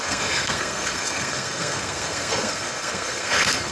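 Metal Power 5-inch steel bench vise being unscrewed by its sliding handle to open the jaws and release a clamped steel bar: a low steady hiss with a light click about two-thirds of a second in and a couple of metal clicks near the end.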